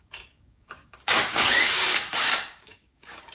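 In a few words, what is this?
power driver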